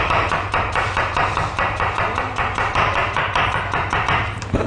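Kitchen knife chopping fast on a wooden cutting board, a steady run of about five strokes a second that stops a little before the end.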